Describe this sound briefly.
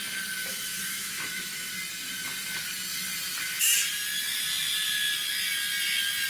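A battery-powered toy train's small electric motor runs with a steady high whine that wavers slightly as it circles the wooden track. Hobby servos lower and raise the level-crossing barriers in three short, loud whirs.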